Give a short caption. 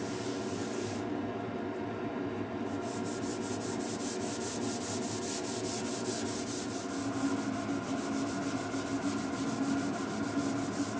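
Sanding a wooden plywood cabinet with 220-grit sandpaper, a steady rubbing.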